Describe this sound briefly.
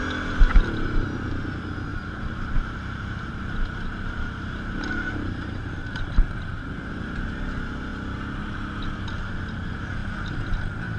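Side-by-side UTV engine running on a rough off-road trail, its revs rising and falling several times, over a steady high whine. Occasional sharp thumps are heard.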